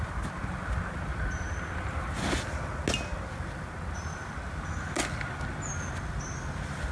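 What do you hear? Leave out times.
Baseballs smacking into leather gloves during a bullpen session.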